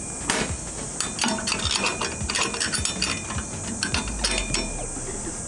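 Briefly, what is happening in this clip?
Metal clinks and knocks as a perforated stainless-steel screen is fitted by hand onto the rotor housing of an Okada Seiko speed mill. A steady high-pitched buzz of insects carries on behind.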